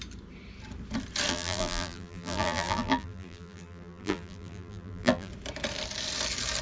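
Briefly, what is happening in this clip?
Pliers and a pry tool working copper windings out of an electric motor's steel stator held in a vise: irregular metal clinks and scraping, with copper wire tearing loose.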